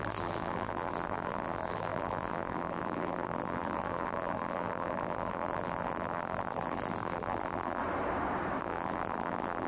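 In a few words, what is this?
ambience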